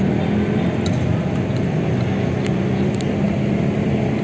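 Steady low outdoor background rumble with a faint continuous hum, and a few faint clicks.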